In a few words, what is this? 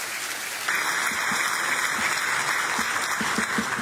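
applause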